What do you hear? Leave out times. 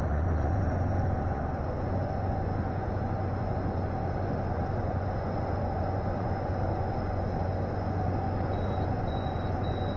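Scania 143-450's V8 diesel engine heard from inside the cab, running steadily at constant revs.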